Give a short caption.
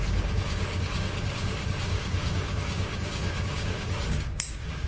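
Wobbling ceiling fan running: a steady rubbing whirr over a low rumble.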